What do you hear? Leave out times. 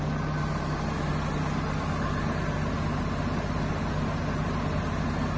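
Wirtgen W 100 F cold milling machine's diesel engine running steadily, a constant low hum, swelling slightly a couple of times.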